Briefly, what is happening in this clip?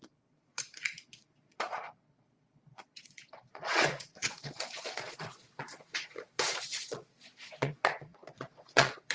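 A cardboard box of 2013-14 Panini Titanium hockey cards being torn open and handled by hand.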